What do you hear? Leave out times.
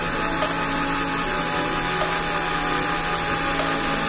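Power drill running steadily at low speed, drilling a pilot hole into the rivet post of a diecast toy car's base: a faint, even hum.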